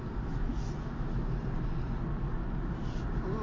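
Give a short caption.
1997 Pontiac Firebird cruising at about 50 mph: a steady engine drone with road and tyre noise, and a few brief louder swells along the way.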